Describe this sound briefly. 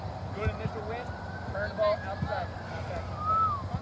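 Players calling and shouting to each other across an open soccer pitch, distant and indistinct, over a steady low hum. The calls come in scattered bursts throughout.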